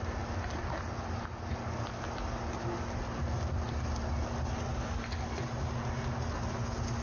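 Wind buffeting the microphone, a steady, uneven low rumble, with a few faint scattered ticks over it.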